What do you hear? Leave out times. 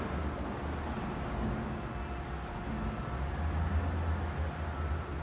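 Heavy diesel engines of a wheel loader and a mine haul truck running under load.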